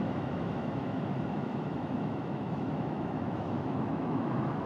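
Steady low background rumble, an even noise with no distinct events.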